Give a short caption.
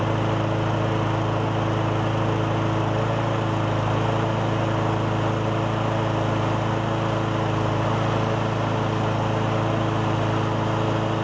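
Toro Super Recycler push mower's small single-cylinder engine running steadily after a new ignition coil and a carburettor clean.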